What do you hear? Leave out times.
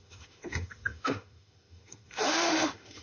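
Cordless drill-driver backing out the screws of a power amplifier's case lid.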